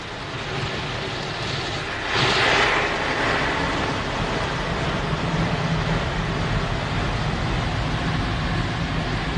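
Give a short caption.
Automatic gantry car wash machine working over the car, heard from inside the cabin.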